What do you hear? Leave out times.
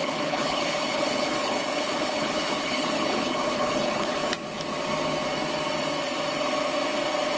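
GEMA LZ 160 centre lathe running under power, a steady mechanical whine with several fixed tones.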